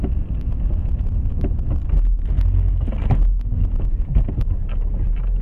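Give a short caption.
Dashcam microphone inside a moving car: a loud steady low rumble of engine and road noise with many sharp clicks and knocks.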